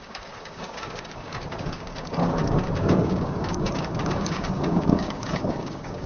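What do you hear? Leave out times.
Rain pattering on a truck camper shell.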